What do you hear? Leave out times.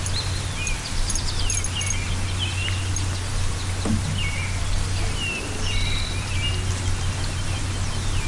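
Small birds chirping and calling again and again, short sliding notes, over a steady low rumble.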